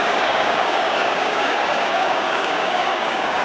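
Football stadium crowd: a steady hubbub of many voices with no single sound standing out.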